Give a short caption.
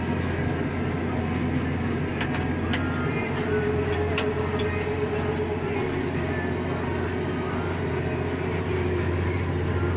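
Claas Axion tractor's diesel engine running steadily under ploughing load at about 1,800 rpm, heard from inside the cab as an even low drone.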